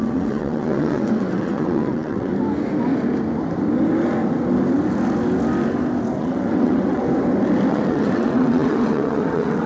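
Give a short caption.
A pack of BriSCA F1 stock cars' V8 engines racing around the oval, many engines at once. Their pitches rise and fall over one another as the cars accelerate and lift, with no let-up.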